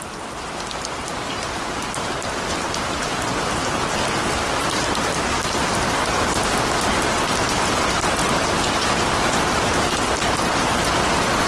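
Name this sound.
rain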